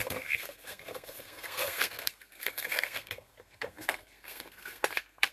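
Funko Pop cardboard box and clear plastic bag being handled as the vinyl figure is unpacked: irregular scrapes, crackles and rustling of cardboard and plastic.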